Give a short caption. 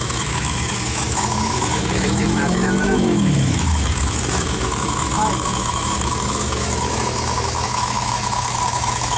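Pressure washer running and spraying water onto a car's cabin air filter and aluminium A/C evaporator core.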